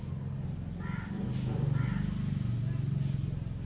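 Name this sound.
bird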